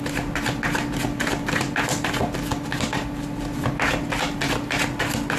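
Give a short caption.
A tarot deck being shuffled by hand: a steady run of soft, irregular card clicks and flutters, with a faint steady hum underneath.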